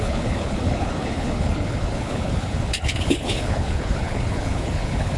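Sea waves breaking on a rocky shore, with wind buffeting the microphone: a steady deep rumble, with a few short crackles a little past halfway.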